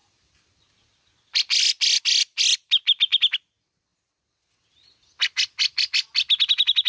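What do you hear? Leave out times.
Grey-cheeked bulbul (cucak jenggot) calling in five bursts of fast, rasping chatter, each run of notes ending in clearer repeated notes.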